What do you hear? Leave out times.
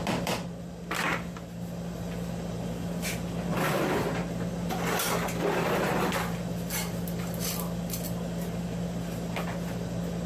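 Cooking utensils knocking and scraping against a metal pot as noodles are stirred and turned in water on a gas stove, with scattered sharp clatters over a steady low hum.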